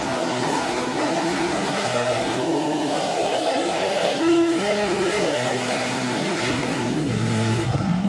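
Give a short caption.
Lifted mud trucks' engines running hard at high revs as they drive through deep mud, held steady for most of the stretch.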